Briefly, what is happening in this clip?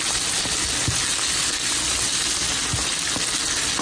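Sliced onions and cumin seeds sizzling steadily in hot oil in a nonstick pan, stirred with a wooden spoon. A few sharp clicks stand out.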